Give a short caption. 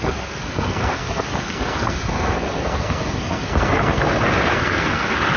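Wind rumbling and buffeting the microphone of a moving motorcycle, mixed with engine and road noise.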